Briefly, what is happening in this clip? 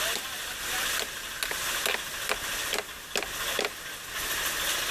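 Sharp, irregular knocks of a hand hammer striking clay clumps and broken stone in a foundation trench, coming in two quick runs, over a steady hiss.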